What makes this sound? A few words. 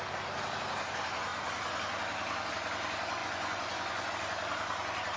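motorcycle engine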